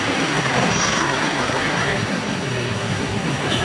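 Steady noise of road traffic.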